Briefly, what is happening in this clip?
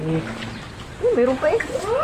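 Voices of people at the pond without clear words: a long held vocal note.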